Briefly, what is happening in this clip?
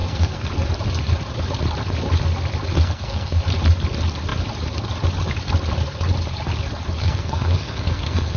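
Small forest stream trickling steadily, with a low rumble under it.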